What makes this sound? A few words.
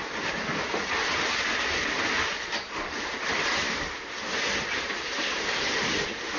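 rain cover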